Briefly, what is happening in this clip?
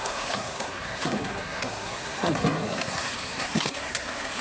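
Steady background noise, with scattered light clicks as a knife cuts up raw whole chickens.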